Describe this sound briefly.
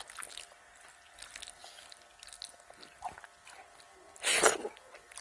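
Close-miked eating sounds: chewing and small mouth clicks while fingers mix rice and dal on a metal plate.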